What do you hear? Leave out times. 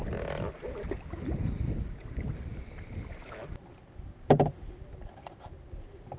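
Canoe paddle strokes pulling through river water, with wind rumbling on the microphone.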